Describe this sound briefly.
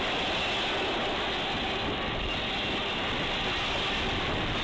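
Double-stack container well cars of a CSX freight train rolling past close by: a loud, steady rumble of steel wheels on the rails.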